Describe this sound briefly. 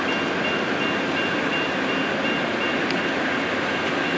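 Amtrak Superliner bilevel passenger cars rolling past as the train pulls out of the station, giving a steady rumble of wheels on rail that holds level throughout.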